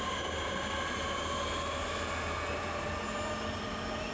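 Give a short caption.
Class 465 Networker electric multiple unit pulling away, its traction motors whining as a set of steady high tones, with a lower tone climbing slowly in pitch as the train gathers speed, over the rumble of the wheels on the rails.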